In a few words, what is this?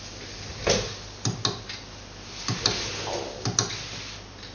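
ticking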